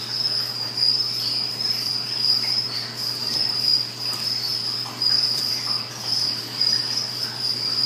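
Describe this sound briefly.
Crickets chirping in a continuous high, even trill, with a faint low hum beneath.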